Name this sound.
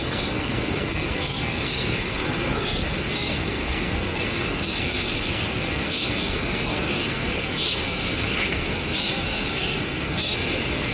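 insect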